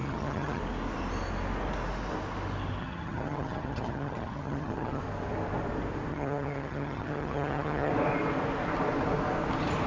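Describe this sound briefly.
Street traffic.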